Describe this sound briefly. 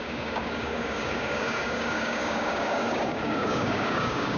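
Deccan Queen's passenger coaches passing close alongside on the adjacent track: a loud, steady rumble of wheels on rail with clickety-clack over the rail joints.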